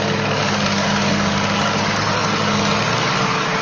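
Co-op No. 3 tractor's engine running under load as it pulls a weight sled down the track, a steady engine note whose lower tones change about three seconds in.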